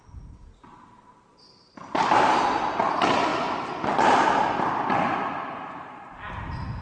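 Racquetball rally in an enclosed glass-walled court. About one and a half seconds in, the ball starts cracking off racquets and walls roughly once a second, each hit echoing around the court. Sneakers squeak on the hardwood floor, with a few dull thuds.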